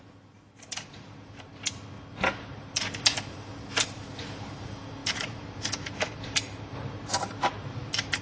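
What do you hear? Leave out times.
Irregular small metallic clicks and taps from an Umarex Colt Peacemaker air pistol being reloaded by hand. With the hammer at half cock, the cylinder is turned and pellet shells are pushed in one by one.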